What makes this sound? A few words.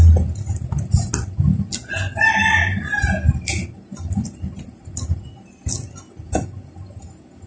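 rooster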